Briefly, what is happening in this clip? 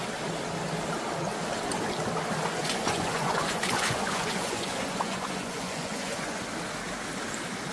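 Clear mountain stream running and trickling over rocks: a steady rush of water.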